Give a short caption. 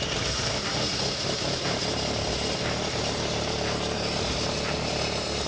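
VW Lupo's swapped-in 1.8-litre turbo four-cylinder engine running with a fast, rattly pulse, a sign of defective fuel injectors.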